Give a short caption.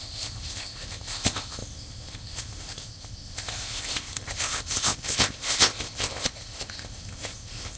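Dry leaf litter and twigs rustling and crackling underfoot or under hand while foraging on the forest floor. Irregular sharp crackles and snaps sound over a faint steady hiss.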